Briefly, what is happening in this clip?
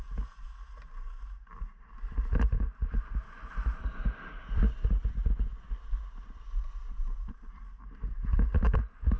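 Skis scraping and hissing over firm, tracked snow during a downhill run, with wind rumbling on the microphone and occasional knocks as the skis ride over bumps.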